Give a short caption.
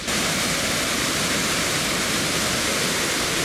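Floodwater pouring over the rim of a full reservoir's bellmouth overflow spillway and down its shaft.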